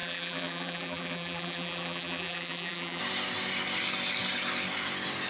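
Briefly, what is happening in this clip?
Motorised sprayer pump running steadily while it sprays acaricide onto brinjal plants.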